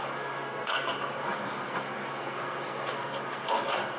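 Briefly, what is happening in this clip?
Empty metal tuna cans knocking and clinking against each other and a plastic bottle as they are handled: a few separate knocks.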